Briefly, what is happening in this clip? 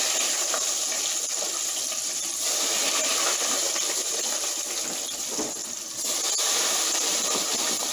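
French fries deep-frying in a pot of hot oil: a steady sizzling hiss as the oil bubbles hard around the freshly added raw potatoes.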